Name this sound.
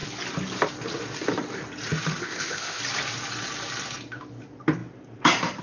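kitchen sink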